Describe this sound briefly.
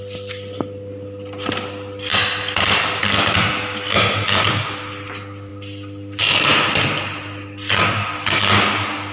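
Stick (shielded metal arc) welding with a consumable electrode on mild steel plates lapped for a joint, striking short tack welds.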